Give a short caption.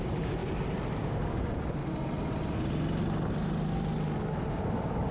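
Go-kart engine running while the kart is driven, its pitch drifting up and down with the throttle, under a loud steady rush of wind and road noise.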